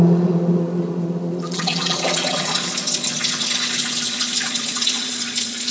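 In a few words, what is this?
water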